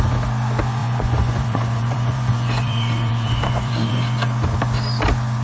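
Computer keyboard keys being typed, a string of short irregular clicks, over a steady low hum.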